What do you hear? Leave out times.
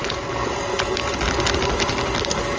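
Electric mixer running steadily, beating butter into buttercream frosting as powdered sugar is added, with a few light clicks.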